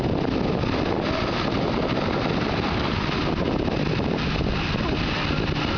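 Pickup truck engines running hard under load, with a stuck truck's tyres spinning in deep mud and slinging mud and water.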